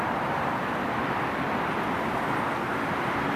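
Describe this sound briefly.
Military helicopters flying past at a distance: a steady rumble of rotor and engine noise.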